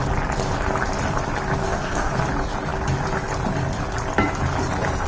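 Spiced raw mango pickle simmering in a pot, the thick masala bubbling with many small pops, while a spatula stirs it. One short click about four seconds in.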